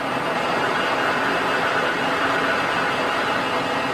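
Metal lathe running steadily at about 440 RPM, its carbide threading insert taking a light starter cut at the end of a high-tensile steel bolt.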